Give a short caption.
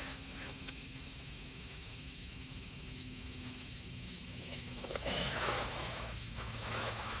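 A steady, high-pitched chorus of insects chirping.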